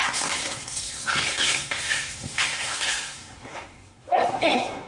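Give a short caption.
Small plastic toy blocks clattering and rattling against each other as a hand rummages through them and lifts them out of a plastic bag, in dense runs with short pauses.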